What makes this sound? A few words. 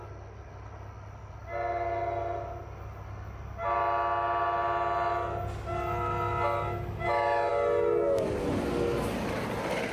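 train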